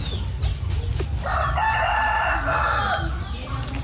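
A rooster crowing once, one long call of about two seconds in the middle that falls off at the end, with faint small-bird chirps before it.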